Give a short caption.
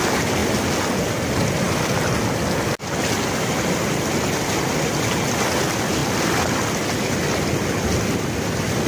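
Turbulent floodwater released through a barrage's open gates, rushing and churning in a loud, steady wash.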